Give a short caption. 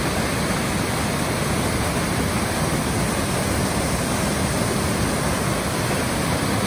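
Small waterfall on a mountain stream, water pouring steadily between boulders: an even, continuous rush of falling water.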